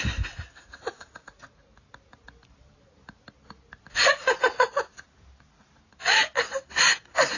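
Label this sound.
laughter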